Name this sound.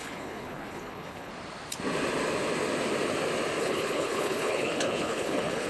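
pouring water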